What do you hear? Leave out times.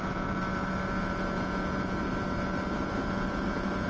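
Triumph Street Triple 765 RS three-cylinder engine with a Yoshimura exhaust, first running at a steady pitch.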